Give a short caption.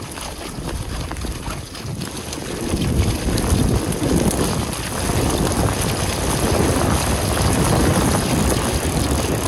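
Mountain bike being ridden: tyre rolling noise and rumble over the ground, with wind buffeting the microphone and a few sharp clicks or rattles along the way.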